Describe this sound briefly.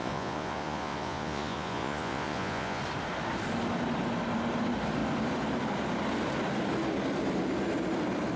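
Fire engine sirens in city traffic.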